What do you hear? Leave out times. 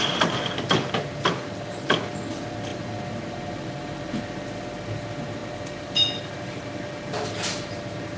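Steady hum of workshop machinery, with scattered metal clicks and knocks as a steel indexing fixture and machine vise are handled during setup.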